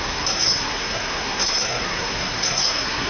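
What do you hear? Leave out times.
Green violetear hummingbird singing.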